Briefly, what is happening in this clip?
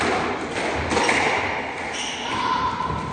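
A squash rally: the ball is struck by racquets and hits the court walls in several sharp knocks.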